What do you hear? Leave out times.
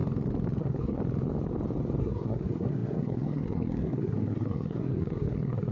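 Royal Enfield motorcycle engine running steadily at an even speed, a dense low sound of rapid exhaust beats.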